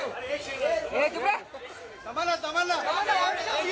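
Several people talking and calling out over one another, with a brief lull a little before one and a half seconds in.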